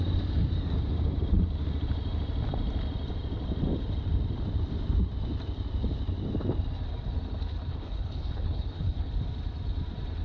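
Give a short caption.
Honda X-ADV's 745 cc parallel-twin engine running steadily at low speed as the bike rolls along a rough dirt trail.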